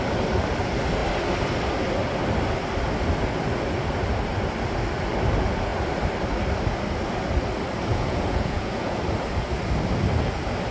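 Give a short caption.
Steady sea surf washing over coastal rocks, with wind rumbling on the microphone.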